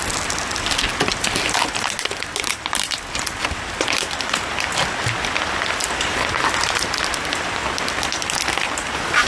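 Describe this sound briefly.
Thin plastic food wrapper crackling and crinkling in irregular bursts as it is peeled by hand, over steady rain.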